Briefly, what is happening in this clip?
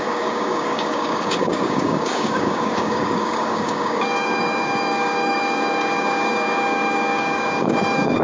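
Greater Anglia train's door warning sounding at the platform.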